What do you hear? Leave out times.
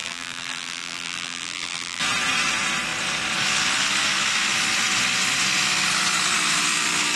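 Fisher FP-505 Skeeter ultralight's small engine and propeller droning steadily.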